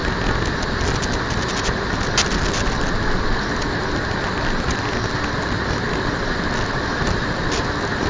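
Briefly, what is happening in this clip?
Pieces of liver sizzling and crackling in hot oil in a nonstick kadai, with a steady hiss dotted with small pops, as a spatula stirs and turns them.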